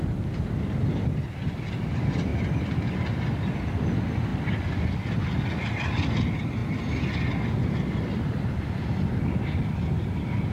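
Diesel road-switcher locomotive passing slowly with a boxcar in tow: a steady low engine rumble with the wheels rolling over the rails.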